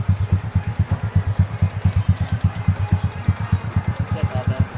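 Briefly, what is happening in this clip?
Motorcycle engine idling close by.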